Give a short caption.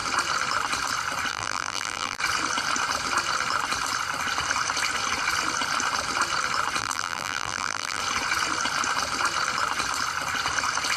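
Aquarium sponge filter bubbling steadily, air rising up its lift tube and splashing at the surface, with a constant fine crackle of bursting bubbles.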